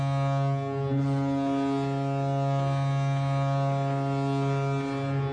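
Toronto Maple Leafs goal horn sounding one long, steady, deep blast, loud throughout, that begins to fade near the end.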